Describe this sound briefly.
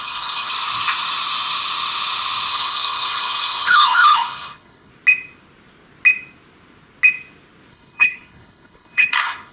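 Sound decoder of a PIKO H0 model of the PKP EU07 electric locomotive, playing through the model's small speaker while it stands still.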